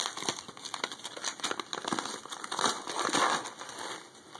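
Folded paper packet being handled and unfolded, crinkling in irregular bursts, loudest about a quarter-second in and again near three seconds, then dying down near the end.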